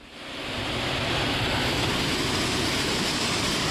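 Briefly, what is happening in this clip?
Pressure washer running steadily, its water jet spraying with a continuous rushing hiss.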